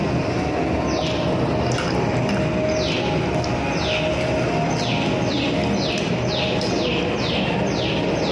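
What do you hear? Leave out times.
Small birds chirping.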